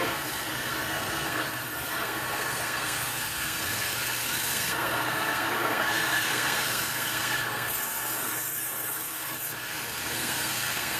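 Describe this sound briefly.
Oxyacetylene cutting torch hissing steadily as it cuts through rusted exhaust bolts.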